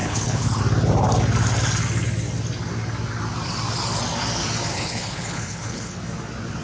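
A motor vehicle's engine running nearby, swelling as it passes about a second in, then settling to a steady low hum.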